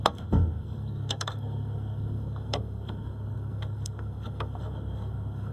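Scattered sharp clicks and taps of a screwdriver working the screws of a CPU cooler's heatsink in a desktop PC case, about half a dozen in all, with the loudest near the start. A steady low hum runs underneath.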